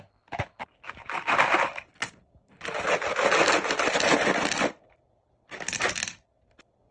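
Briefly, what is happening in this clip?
Mike and Ike chewy candies tipped from a cardboard box, clattering in quick small clicks onto a bamboo platter, with candy packaging torn open and crinkled between pours.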